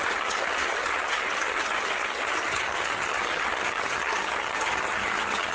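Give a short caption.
Theatre audience applauding, a dense steady clapping from many hands.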